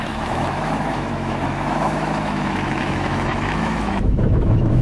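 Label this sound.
car engine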